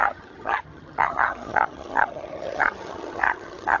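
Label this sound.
dog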